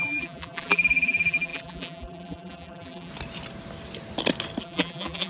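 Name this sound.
metal detector pinpointer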